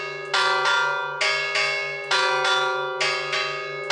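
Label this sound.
church bell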